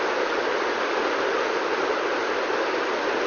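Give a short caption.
Wide river flowing: a steady, even rush of moving water.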